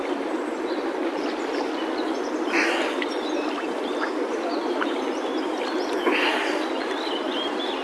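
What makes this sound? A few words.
water splashing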